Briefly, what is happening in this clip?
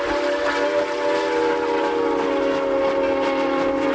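Multi-chime steam locomotive whistle of 2-8-2 Mikado #4960 blowing one long chord for a grade crossing.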